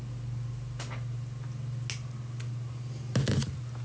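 A few faint clicks of small metal jewelry parts and pliers being handled, then a loud, sharp snap-like click a little over three seconds in. A steady low hum runs underneath.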